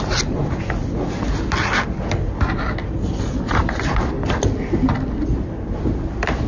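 Pen writing on paper and hands moving over a spiral notebook on a desk: short scratchy strokes and rustles, with a few light taps, the sharpest near the end.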